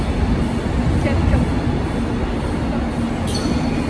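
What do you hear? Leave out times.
Avanti West Coast Pendolino electric train moving slowly through a large station: a steady low rumble with a hum that gradually eases off, with a few faint clicks.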